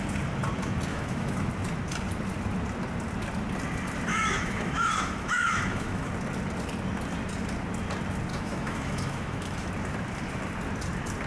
Seraing, Belgique - The coke plant
General ambiance in the abandoned coke plant, from the mechanical workshop stairs. Crows are shouting and there's a small rain.
Seraing, Belgium, 18 March 2017